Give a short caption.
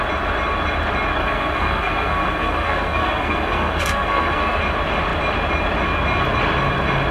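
A train approaching while still out of sight.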